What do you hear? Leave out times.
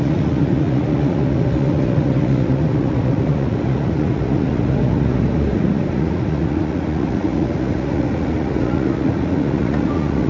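City bus in motion, heard from inside the passenger cabin: a steady engine and drivetrain hum over road rumble.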